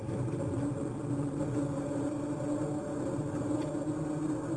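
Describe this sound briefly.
A motor running at a nearly constant pitch, a steady droning hum, broken by a few short sharp knocks.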